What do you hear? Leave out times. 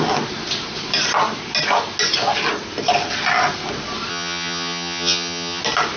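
Metal spoon stirring sliced sausage and vegetables in a pot, scraping and clicking against the pot, over the steady sizzle of the food frying.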